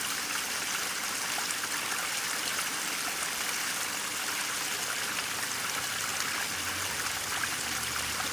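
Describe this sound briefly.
Steady running water, like a stream trickling, as an even, unbroken rush.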